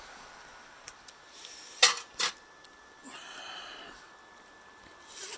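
Metal camp dishes clinking twice in quick succession, two sharp clicks about two seconds in, amid soft handling noise.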